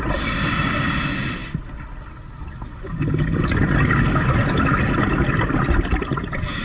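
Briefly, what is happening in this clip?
Scuba diver breathing through a regulator underwater.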